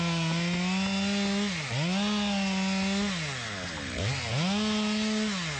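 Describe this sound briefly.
Stihl MS462 two-stroke chainsaw cutting through a felled tree trunk.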